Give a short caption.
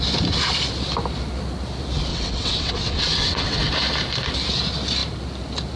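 Hands handling paper sticker sheets and a spiral planner: light rustling, crinkling and small taps.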